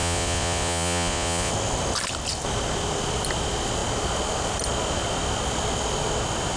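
A single sharp snap about one and a half seconds in, followed by a couple of faint ticks, over a steady hiss.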